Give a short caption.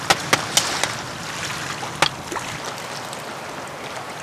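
Clay tiles cracking and bursting with sharp pops inside a wood-fired stone-and-clay kiln, over the steady rush and crackle of the fire.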